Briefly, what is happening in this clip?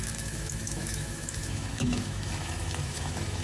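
A breadcrumb-coated potato ball deep-frying in hot oil in a steel pan, sizzling and crackling steadily.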